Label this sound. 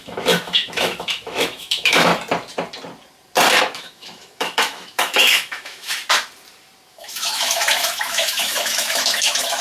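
can opener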